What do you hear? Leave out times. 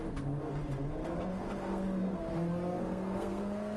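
Ex-Cup VW Lupo race car's four-cylinder engine, heard from inside the cabin, driven hard through a slalom. Its note climbs under acceleration and falls back again and again as the driver lifts and shifts, with a few deeper drops in revs.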